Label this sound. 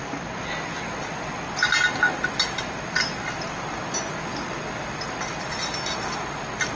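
choker cable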